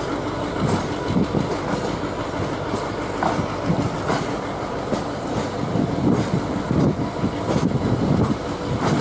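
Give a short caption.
Passenger train carriages rolling past below, wheels knocking and clicking over the rail joints irregularly, with a steady hum under the rumble.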